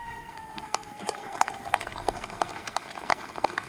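Scattered applause from a small crowd, with loose individual hand claps rather than a dense roar. In the first second and a half a faint held tone sinks slightly in pitch and fades.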